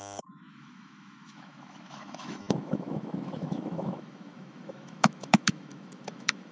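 Computer mouse clicks: a quick cluster of about five sharp clicks past the middle, over a steady low background hiss. A stretch of low rumbling noise comes before them, and a brief buzzy blip near the start.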